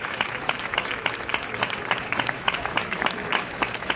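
Audience applauding, with steady dense clapping from many hands.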